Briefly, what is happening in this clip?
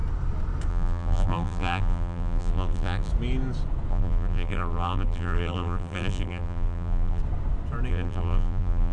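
Steady low road and engine rumble inside a car's cabin at highway speed.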